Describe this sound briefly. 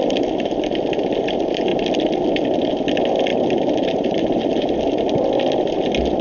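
Underwater ambient noise picked up by a hydrophone: a steady dense hiss and fine crackle of rapid clicks, with a few soft low thumps scattered through.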